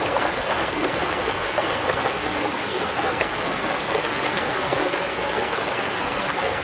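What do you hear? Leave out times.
Shallow rocky stream running over small cascades.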